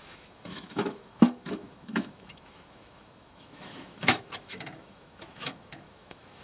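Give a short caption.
Titanium wood-burning tent stove being lit: scattered crackles and pops as the split kindling catches, with irregular metal clinks and knocks from the stove and its door being handled and shut.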